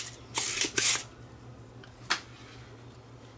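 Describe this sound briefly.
Spring-loaded plastic solder sucker (desoldering pump) being worked.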